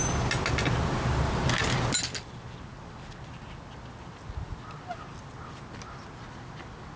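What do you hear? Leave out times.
Scattered metallic clicks and clinks of pliers working brass fittings off a copper pipe.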